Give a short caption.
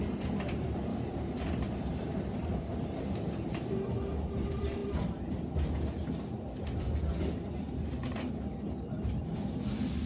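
Narrow-gauge railway carriage in motion, heard from inside: a steady rumble of wheels on the track with many short clicks as the wheels pass over rail joints.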